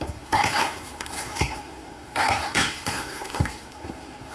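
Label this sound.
kitchen utensils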